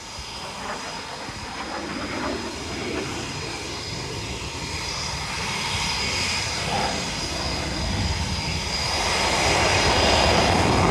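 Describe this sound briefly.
Eurofighter Typhoon's twin EJ200 turbofans running on the ground, a steady jet engine noise with a high thin whine.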